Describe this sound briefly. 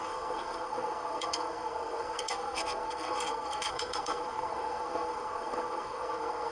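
Light clinks and clicks of dishes and utensils being handled, bunched in two spells, over a steady appliance-like hum.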